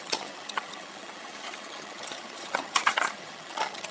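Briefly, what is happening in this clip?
Cable leads and plastic plugs being handled and pushed into connector sockets: irregular light clicks and rustling over a faint hiss.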